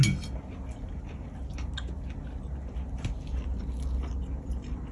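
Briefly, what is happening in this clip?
A person chewing a mouthful of food close to the microphone, with small clicks and crunches from the mouth, over a low steady hum.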